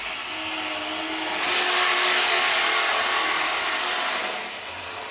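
Metal-cutting circular saw (cold saw) running and cutting through steel stock. The cut is loudest from about one and a half to four and a half seconds in, then eases off near the end as the blade finishes.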